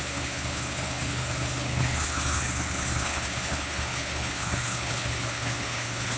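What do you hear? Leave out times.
Pressure washer running steadily: the pump's motor hum under the hiss of the water jet blasting a wet car carpet.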